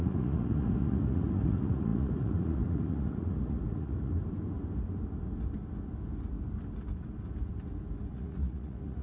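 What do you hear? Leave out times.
Boeing 737-800 jet engines and airflow heard from inside the cabin.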